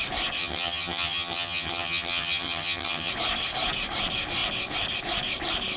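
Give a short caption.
Steel chisel bevel being rubbed back and forth on a wet 600 grit diamond sharpening plate, a gritty scraping hiss in quick, even strokes. This is the bevel being honed on the medium plate to raise a burr.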